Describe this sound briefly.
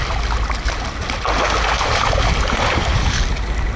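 Water splashing and sloshing at the surface beside a small boat, in a string of short irregular splashes over a steady low rumble.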